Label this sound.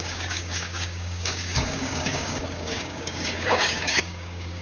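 cooking utensils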